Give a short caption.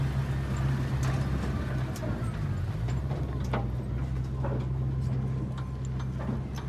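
Mini crawler bulldozer's diesel engine running steadily.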